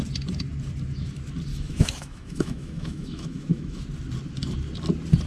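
T20 Torx screwdriver backing a screw out of a carpeted floor cover, with several scattered small clicks and taps from the tool and the hand handling the screw, over a steady low hum.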